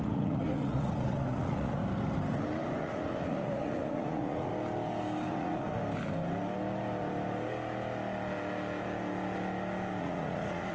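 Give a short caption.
Supercharged LQ4 6.0 L V8 of a giant custom Jeep mud truck, revving up and down as it pushes through a deep mud pit, its pitch rising and falling again and again.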